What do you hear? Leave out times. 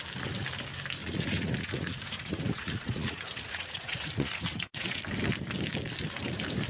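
4x4 vehicle driving over a rutted dirt road, heard from inside the cabin: the engine running under the steady noise of the tyres on rough ground, with repeated low thumps as the vehicle bounces over the ruts.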